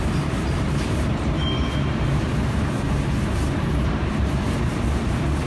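A steady low mechanical rumble, with a faint short high tone about two seconds in.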